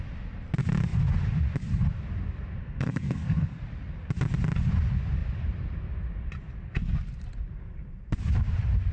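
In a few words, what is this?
fireworks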